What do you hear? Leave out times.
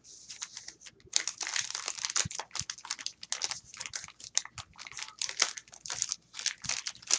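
A printed craft bag crinkling as it is unfolded and handled.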